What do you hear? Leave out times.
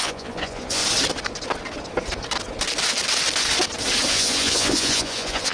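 Kitchen work sounds: scattered clicks and knocks of utensils and dishes, with several short stretches of hissing noise.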